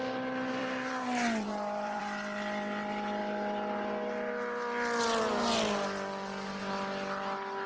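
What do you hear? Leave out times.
Midget race cars of the 1400 class running at speed on a circuit, their engines held high.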